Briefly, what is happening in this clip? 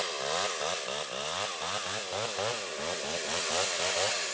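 Two-stroke gas chainsaw sawing into a tree.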